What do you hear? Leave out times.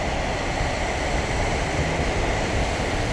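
Wind buffeting the microphone of a bicycle-mounted camera, over the low rumble of bicycle tyres rolling across paving stones.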